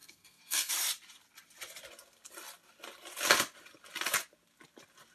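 Mail packaging and card sleeves being handled off camera: several short rustles, the loudest about three and a half seconds in.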